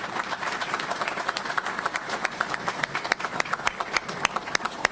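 Audience applauding, thinning out to a few last scattered claps near the end.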